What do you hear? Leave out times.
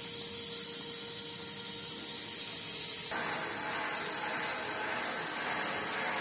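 Steady workshop machinery noise: a loud, constant high-pitched hiss.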